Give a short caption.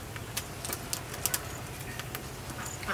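A person eating boiled beef offal close to the microphone: chewing.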